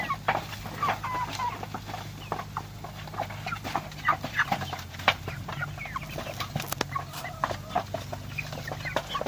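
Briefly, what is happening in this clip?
A flock of naked-neck hens clucking and chattering in short calls, mixed with many short sharp taps.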